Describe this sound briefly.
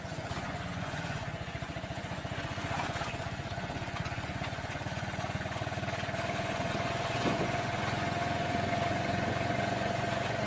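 Small motorcycle engine running steadily as it pulls a passenger sidecar taxi along a street, heard from the passenger seat close behind the rider.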